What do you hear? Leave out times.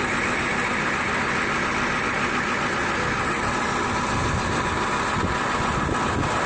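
Fire truck engine idling steadily.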